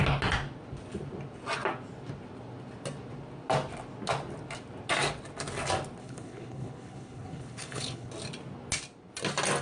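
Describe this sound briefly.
Small neodymium magnet balls clicking and snapping against each other as strands and slabs of them are handled, played backwards.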